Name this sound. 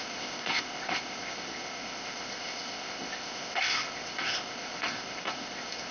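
kitchen utensils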